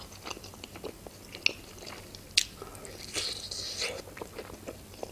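Close-miked chewing of a Georgian khinkali dumpling: soft, wet mouth clicks and smacks, with two sharper clicks about a second apart near the middle and a short hiss just past halfway.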